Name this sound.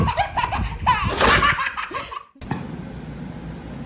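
baby laughter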